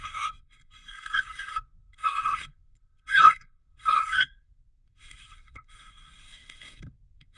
Sound effects > Objects / House appliances
Soap tray sliding (annoying sound)
Subject : Sliding a plastic soap tray against the bathroom sink, to make this stringent/strident sound. Date YMD : 2025 04 22 Location : Gergueil France. Hardware : Tascam FR-AV2, Rode NT5 Weather : Processing : Trimmed and Normalized in Audacity.
stringent, strident, soap-tray, screetching, NT5, fr-av2, rubbing, plastic, tascam, moving, rode